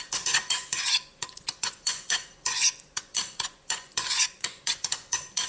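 Metal spoon stirring thick mayonnaise and pressed garlic in a ceramic bowl, clinking and scraping against the bowl about three or four times a second.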